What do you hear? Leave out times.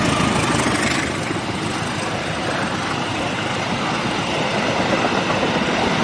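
KAI diesel-electric locomotive's air horn sounding the long 'Semboyan 35' signal as it approaches.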